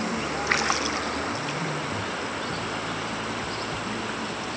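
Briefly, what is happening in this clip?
Steady rush of a broad, high-running river, with low wind rumble on the microphone.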